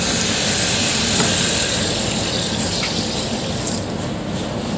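A steady, even hiss, bright and high, that eases off a little about four seconds in.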